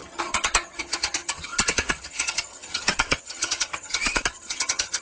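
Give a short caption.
Hand-cranked ratchet wire tensioner pulling fence wire tight. Its pawl clicks rapidly over the ratchet gear in repeated runs of clicks, one run with each stroke of the handle.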